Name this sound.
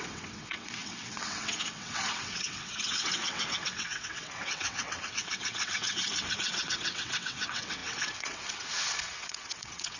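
pepper grinder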